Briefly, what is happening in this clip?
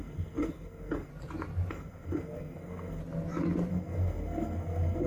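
A person chewing a mouthful of broken slate pieces coated in red clay paste close to the microphone.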